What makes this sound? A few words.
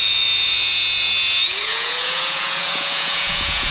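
angle grinder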